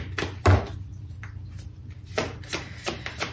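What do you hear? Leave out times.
A tarot deck being shuffled and handled by hand.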